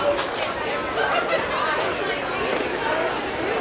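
Crowd chatter: many people talking at once, a steady babble of overlapping voices with no single voice standing out.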